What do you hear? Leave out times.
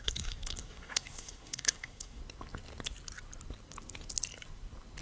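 Close-miked ASMR mouth sounds.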